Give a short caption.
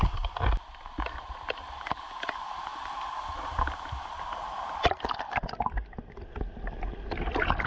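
Steady rush of a waterfall.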